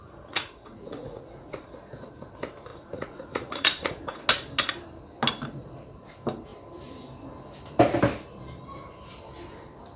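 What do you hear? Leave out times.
Irregular light clicks and knocks of hands and a wooden rolling pin working a round of dough on a floured counter.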